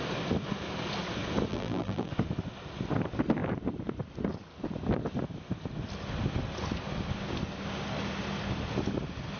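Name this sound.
wind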